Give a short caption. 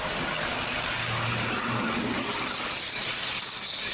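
H0-scale model train running along the track.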